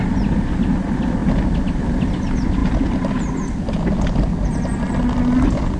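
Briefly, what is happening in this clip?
E-bike riding along a dirt trail: wind rushing on the action camera and tyres rolling, with the electric motor's faint whine coming and going. There are scattered ticks from the trail surface and birds chirping.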